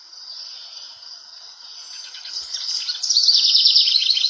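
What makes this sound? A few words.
bird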